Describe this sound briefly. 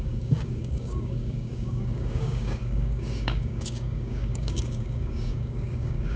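Light scratching and a few sharp ticks from kittens' claws on a cardboard box and blankets, over a steady low rumble.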